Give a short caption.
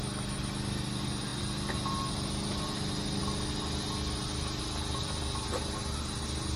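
Crickets chirping steadily over a constant low hum.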